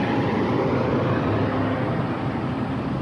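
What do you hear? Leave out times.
Tractor engines running steadily on the road.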